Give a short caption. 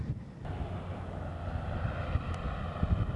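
Ultralight trike engine and propeller passing low and fast.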